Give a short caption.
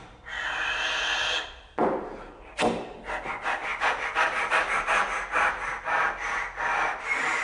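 Trombone played with extended techniques: unpitched air rushing through the instrument in long breathy swells, cut by a few sharp pops.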